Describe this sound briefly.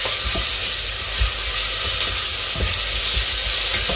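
Chopped onion and ground garlic sizzling in oil in a stainless steel pot while a wooden spoon stirs them, with small knocks of the spoon against the pot.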